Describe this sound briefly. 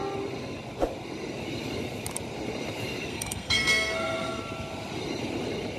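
KA Argo Wilis express train passing close by: the diesel locomotive's rumble builds as it approaches, its horn sounds three short blasts, and the coaches roll past with a steady rolling noise and a couple of sharp wheel clicks.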